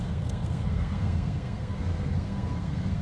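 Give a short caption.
Inside a Bombardier automated people-mover car running on rubber tyres along its guideway: a steady low rumble with a faint, even whine above it.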